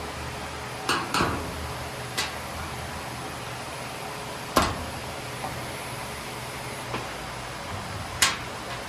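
A few sharp metallic knocks and taps as an old handsaw is shifted on a steel table and its handle screws are worked out with a screwdriver; the loudest knock comes about halfway through and another strong one near the end, over a steady low hum.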